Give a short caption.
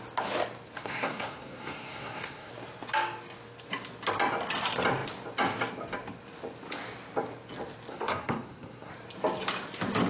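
Irregular metal clinks and knocks from a cylinder head being set onto a Dodge 4.7 L engine block and bolts being started by hand to hold it in place.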